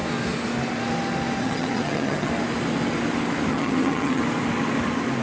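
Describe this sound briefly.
Chevrolet Corvette's V8 engine running as the car drives away, a steady drone over outdoor noise.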